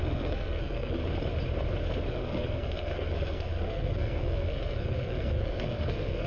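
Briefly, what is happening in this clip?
BMW F650GS/F800GS parallel-twin adventure motorcycle running at a steady, low pace over a rough dirt track.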